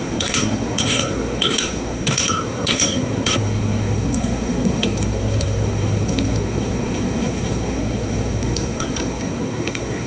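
A metal spoon clinking against a ceramic bowl about seven times in quick succession as spoonfuls of fish sauce are added to a dressing. After that come only a few faint small ticks.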